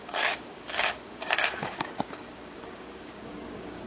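Crisp toasted bread of a sandwich crunching in three short, crackly bursts in the first two seconds, followed by a few faint clicks.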